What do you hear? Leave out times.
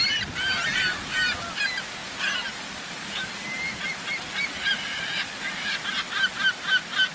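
Gulls calling over a rushing stream.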